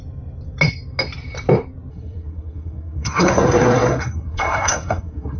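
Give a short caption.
Steel Parker hydraulic hose fittings being picked up and set down on a wooden desk: several sharp metal clinks and knocks.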